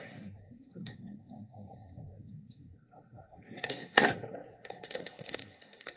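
A few sharp metallic clicks and light rattles, loudest about four seconds in with more near five and a half seconds, from hands handling a rolled-hem (pico) presser foot and screwdriver on an old sewing machine.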